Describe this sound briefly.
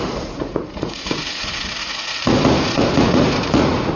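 Aerial fireworks bursting overhead: rapid sharp bangs and crackling that come in flurries, with a few brief lulls between.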